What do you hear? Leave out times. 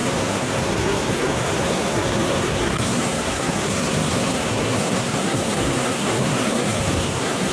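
Small waterfall pouring over rocks into a pool close by: a steady rush of falling, splashing water.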